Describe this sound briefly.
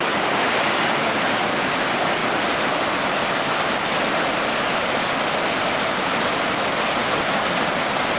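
Whitewater of a high-running mountain creek rushing over rocks and logs.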